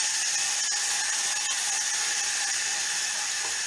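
White wine poured into a hot, oiled pan, hissing and sizzling loudly as it hits the hot oil. The hiss is steady with a fine crackle and eases slightly.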